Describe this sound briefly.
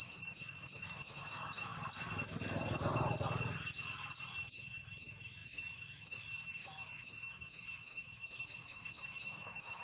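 Forest chirping.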